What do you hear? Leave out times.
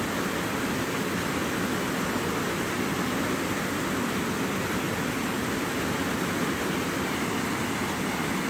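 Mountain-stream cascade of white water pouring down steep rock slabs: a loud, steady rush that does not change.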